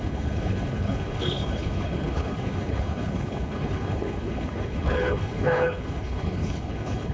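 Busy street traffic with a steady engine and road rumble, cut by two short toots of a vehicle horn about five seconds in.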